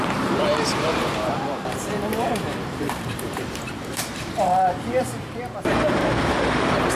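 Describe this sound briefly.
Indistinct outdoor chatter of several people talking at once.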